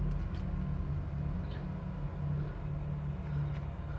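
A loud, steady low rumble with a slight pulsing and a faint thin tone above it.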